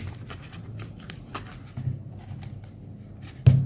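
Manga volumes being handled and flipped: light rustling and clicking of paperback covers and pages against plastic wrapping, with a louder knock about three and a half seconds in.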